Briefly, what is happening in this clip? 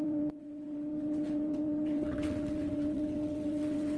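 CNC wood-carving router spindle running with a steady hum while cutting wood.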